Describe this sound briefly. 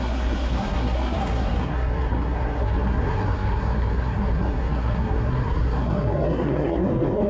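An engine revved up and dropped back several times in quick rises and falls.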